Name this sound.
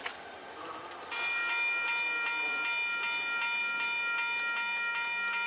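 crossing bell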